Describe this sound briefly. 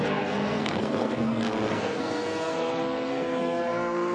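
Historic race cars, among them a TVR Griffith 400 with its Ford V8, passing at full throttle.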